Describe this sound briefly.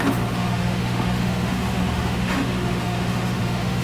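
JCB 3CX backhoe loader's diesel engine running steadily, with a few sharp metallic clanks as the backhoe bucket works through rusted sheet-metal scrap.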